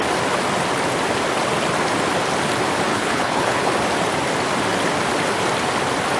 成功里, Puli Township, Nantou County - Brook
Brook, In the river, stream
Zoom H2n MS+XY